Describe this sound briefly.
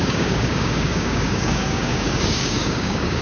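Narrow-gauge steam locomotive No. 208 and its vintage coaches passing close by.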